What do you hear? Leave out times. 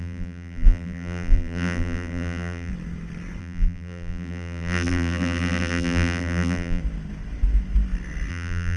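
Motocross bike engine revving hard and backing off as the rider accelerates along a rutted dirt track, the pitch climbing and dropping several times, with low rumbling buffeting on the bike-mounted camera's microphone.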